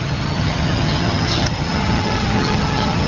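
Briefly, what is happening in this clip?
Ferrari F430 GT3's V8 idling steadily.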